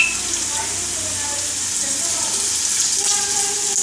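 Batter-coated green chillies (mirchi bajji) deep-frying in hot oil in a kadai, a steady sizzle, with two sharp clicks near the end.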